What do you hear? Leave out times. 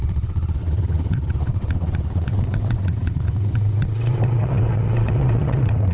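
Motorcycle engine running steadily under way on a gravel track, its pitch shifting a few times as the throttle changes.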